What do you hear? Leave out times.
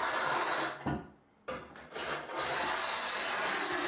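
Steel notched trowel scraping thinset mortar across the back of a porcelain tile in several long, rasping strokes, back-buttering the tile before it is set.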